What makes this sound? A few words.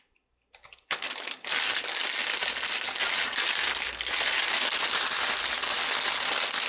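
rustling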